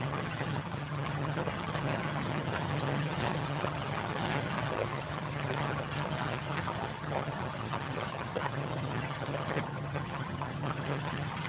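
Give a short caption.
Wind buffeting the microphone in a steady, fluctuating low rumble, over the wash of small sea waves.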